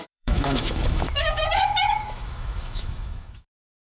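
Playground swing creaking as someone sits rocking on it: a few clinks from the chains, then a couple of short, high squeaks that glide in pitch. The sound cuts off shortly before the end.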